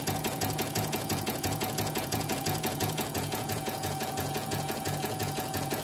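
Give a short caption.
CNY portable computerized embroidery machine stitching a design at a rapid, even pace, with a steady motor whine over the needle strokes. It is a test stitch-out after repair, and the stitching is running smoothly.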